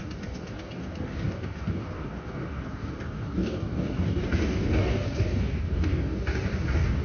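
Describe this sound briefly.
Street ambience at a signalled pedestrian crossing: the crossing's audio signal ticks rapidly for the walk phase, over passers-by talking and traffic.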